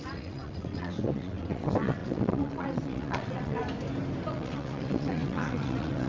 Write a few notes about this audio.
Recording the environment ferry terminal in Niterói: Araribóia Square, waiting room and passenger space inside the boat. The recording was made with a mini-digital recorder. Gravação do ambiente do terminal de barcas da cidade de Niterói: Praça Araribóia, sala de espera dos passageiros e espaço interno da barca. A gravação foi realizada com um mini-gravador digital.